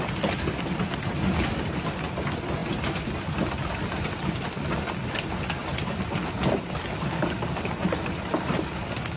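Hailstorm: hailstones pelting down onto the ground and surrounding surfaces, a dense steady hiss broken by many sharp clicks and knocks of individual stones striking.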